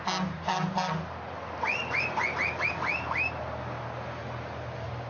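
Heavy truck's horn sounding in a string of about five short blasts, then six quick rising whistle-like chirps. After that comes the steady drone of the truck's engine and tyres on the road.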